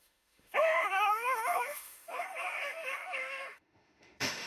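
A dog giving two long whining yelps with a wavering pitch. Near the end comes a sudden, loud, noisy burst that fades away.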